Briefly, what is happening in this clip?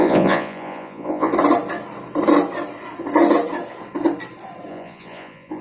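Tailoring scissors snipping through cotton fabric, trimming the excess cloth beyond a seam.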